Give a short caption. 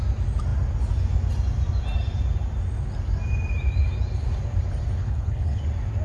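Outdoor forest ambience: a steady low rumble.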